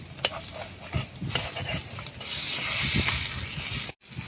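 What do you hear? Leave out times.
Metal spoon scraping and clinking against a shallow metal plate as egg is stirred and folded over a wood fire.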